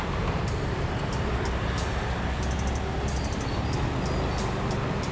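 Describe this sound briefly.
Motorcycle running in city traffic, heard from the rider's seat: a steady low rumble with the sound of road traffic around it.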